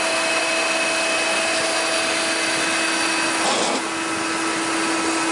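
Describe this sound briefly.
Jaroma DSFA 40 thickness planer running with no wood fed.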